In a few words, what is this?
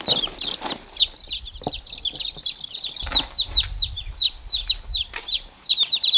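chick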